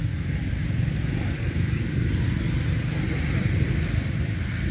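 Steady low rumble with a faint hiss above it: outdoor background noise, with no distinct animal calls.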